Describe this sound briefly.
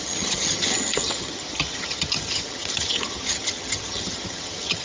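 Knife carving a V-notch into a green branch: scattered small cuts, clicks and scrapes of the blade on the wood.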